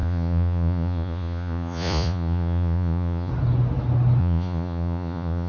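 A steady low machine hum, with a short, sharp hiss about one and a half seconds in.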